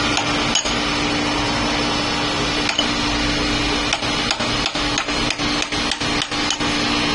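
Sharp metal-on-metal taps on the dough mixer's worm-gear housing: two early on, then after a pause about three taps a second for several seconds. A steady low hum runs underneath.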